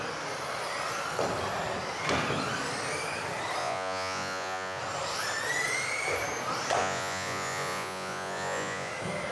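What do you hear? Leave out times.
Several electric 1:10 RC off-road buggies racing together, their motors whining up and down in pitch as they accelerate and brake.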